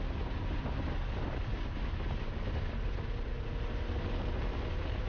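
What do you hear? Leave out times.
Lotus sports car at track speed, heard from inside the cabin.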